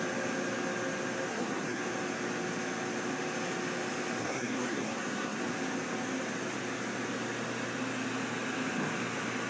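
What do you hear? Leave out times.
Seoul Metro 1000 series resistor-controlled electric train pulling slowly out of the station: a steady hum of motors and rooftop equipment with several held tones.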